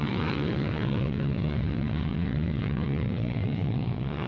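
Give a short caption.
Two Aero L-39 Albatros jet trainers flying past in a low pair, their turbofans running.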